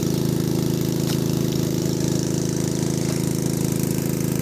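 A small engine running steadily at a constant speed, with a fast, even knocking beat.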